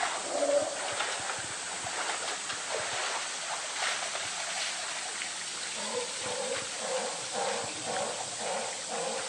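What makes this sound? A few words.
polar bear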